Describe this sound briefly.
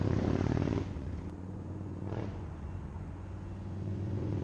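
Yamaha Road Star 1600's air-cooled V-twin through a Danmoto Highwayman 2-into-1 exhaust.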